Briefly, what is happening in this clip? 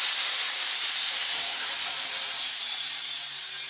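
Angle grinder cutting through metal legs: a steady high whine over grinding noise, its pitch sagging and recovering as the disc bites.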